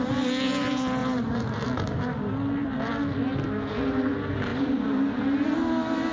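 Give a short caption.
Rallycross race cars' engines running hard as the cars lap the circuit, the pitch repeatedly rising and falling as they rev up and change gear.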